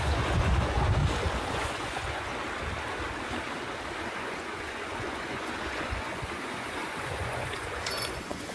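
Wind noise outdoors: a breeze buffeting the microphone in low gusts at first, over a steady hiss of wind through tall grass. A brief clicking about seven and a half seconds in.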